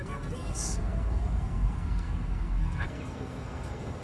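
Low rumble of a car driving slowly, heard from inside the cabin, which stops abruptly about three seconds in.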